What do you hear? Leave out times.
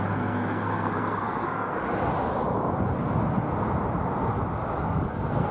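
Outdoor road traffic noise.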